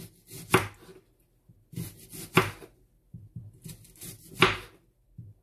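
Kitchen knife slicing an onion on a wooden cutting board: three sharp knocks of the blade on the board about two seconds apart, with fainter taps and cutting sounds between.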